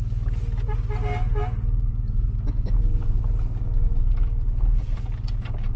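DeLorean DMC-12's rear-mounted V6 running as the car drives off, a steady low drone heard from inside the cabin that grows a little louder about halfway through.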